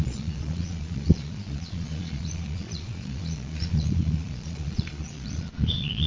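Outdoor ambience: an uneven low rumble of wind on the microphone, with scattered faint, short bird chirps and a brief warbling bird call near the end. A single sharp knock sounds a little over a second in.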